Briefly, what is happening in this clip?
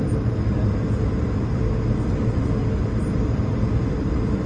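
Steady rumbling drone heard inside an airliner cabin on the ground: the jet's engines at idle and the cabin air running, with a low, even hum and a few faint clicks.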